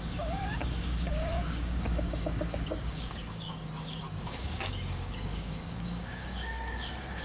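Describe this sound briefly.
Chickens clucking.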